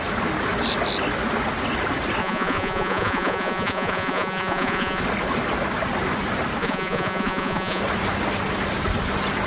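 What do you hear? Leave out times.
Steady rush of flowing water, with a few faint, short high chirps now and then.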